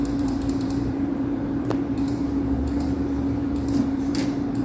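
Computer mouse clicking: a quick run of clicks, then single sharp clicks and short runs, over a steady low hum.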